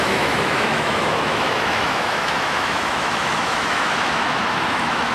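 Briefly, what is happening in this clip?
Road traffic passing continuously at a steady level, made up of articulated lorries' diesel engines and cars' tyres.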